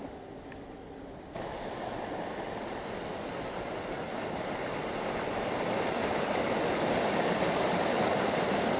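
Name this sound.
creek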